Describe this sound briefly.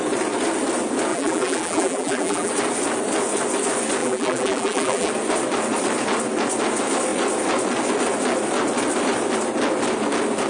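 Dense, continuous rattling from the rattles of a large troupe of Mexican dancers, many rattles shaken at once, loud throughout.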